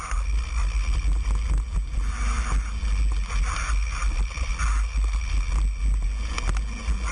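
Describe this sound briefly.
Mountain bike descending a bumpy dirt trail at speed: a loud, steady rumble of wind buffeting the bike-mounted camera's microphone. The bike and tyres rattle and knock over the bumps.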